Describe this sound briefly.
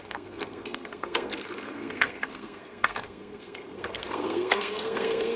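Playmobil electric steam locomotive and its wagons starting off and running on plastic garden-gauge track, heard from on board the train: a steady clicking and rattling of wheels on the rails.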